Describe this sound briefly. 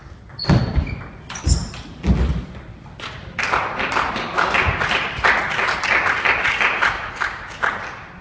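Table tennis ball hits on bats and the table, a few sharp knocks echoing in a large sports hall.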